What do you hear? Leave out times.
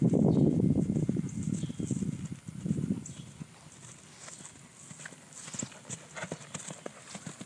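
Thoroughbred horse's hooves cantering on grass.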